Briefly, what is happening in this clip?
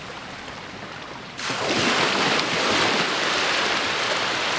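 Small waves breaking on a sandy beach and washing up the shore.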